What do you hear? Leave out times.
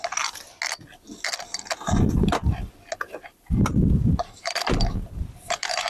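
A series of clicks and dull knocks from a van's leather captain seat being adjusted, its seatback pushed back up to the normal upright position, with rustling as the person sitting in it moves.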